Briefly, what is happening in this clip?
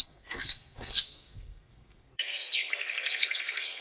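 A run of different animal calls. First a quick series of high, falling chirps and two short buzzy calls.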